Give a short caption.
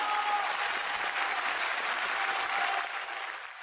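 Concert-hall audience applauding.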